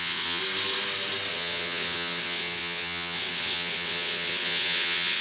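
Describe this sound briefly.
Fendt 826 Vario tractor engine running under load while its Kuhn FC 9530D triple disc mower-conditioner spins, a steady engine drone under a high whirring hiss.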